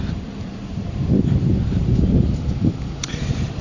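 Low, steady rumble of city street traffic, with wind on the microphone.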